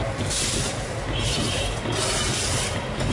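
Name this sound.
dry leaves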